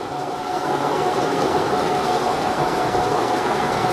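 A steady machine whoosh with a constant whine running through it, swelling a little about a second in.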